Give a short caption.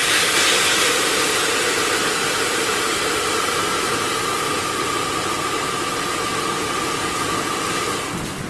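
Air rushing out of an inflatable air bed's open valve as someone sits on the mattress to squeeze it flat.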